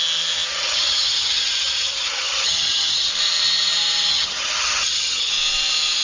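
Angle grinder grinding a small steel piece: a steady motor whine under load over the hiss of the wheel on the metal, which shifts a little as the pressure changes and stops just before the end.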